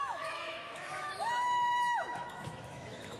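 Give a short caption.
Basketball bouncing on a hardwood gym court during play, with indistinct shouts and chatter from players and spectators.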